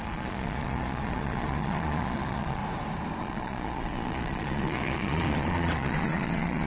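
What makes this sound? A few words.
truck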